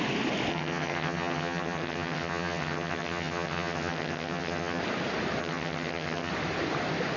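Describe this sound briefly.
Spring water flowing out of a cave, rushing and splashing down small cascades over mossy rocks: a steady rush of running water.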